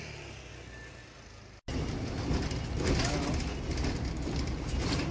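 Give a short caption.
A motor vehicle's engine running, its pitch falling away as it passes.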